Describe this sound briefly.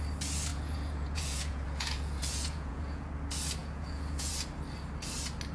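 Aerosol spray can of Dupli-Color silver wheel paint hissing in a long string of bursts as a light first coat goes onto an alloy rim.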